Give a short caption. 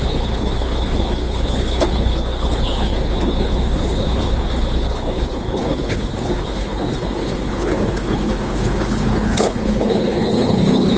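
Engine and road noise heard from inside the cab of a moving vehicle: a steady low rumble.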